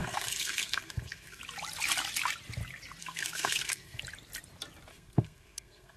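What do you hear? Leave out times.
Rice being washed by hand in a pot of water: wet sloshing and swishing as the grains are rubbed and squeezed, with a few sharp knocks.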